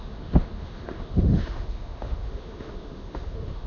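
Footsteps on stone paving, faint regular steps about two a second, over a steady low outdoor rumble, with a sharp knock about half a second in and a louder dull thump about one and a half seconds in.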